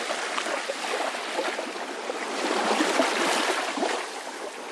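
Soft water sound, lapping and trickling with small crackles, swelling a little in the middle and fading near the end.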